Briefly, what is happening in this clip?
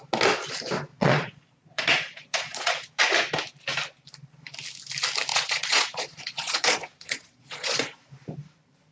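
A sealed Upper Deck Premier hockey card box being torn open by hand.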